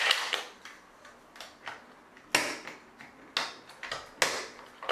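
Plastic parts of a Little Tikes Builder Bot toy robot clicking and knocking as pieces are pushed and snapped onto it by hand: three sharp clicks about a second apart in the second half, with fainter taps between.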